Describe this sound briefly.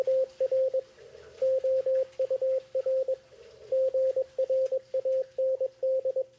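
Morse code (CW) from an Icom IC-746PRO HF transceiver on the 80-metre band: a single steady beep keyed on and off in dots and dashes, with band noise hissing between the characters.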